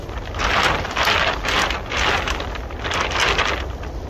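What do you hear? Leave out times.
Clear plastic tarp sheeting rustling and crinkling in irregular bursts as it is pulled and smoothed over a shelter frame.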